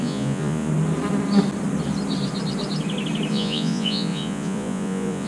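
An insect buzzing close by with a steady low drone. A small songbird sings a quick trill of short high notes in the background near the middle.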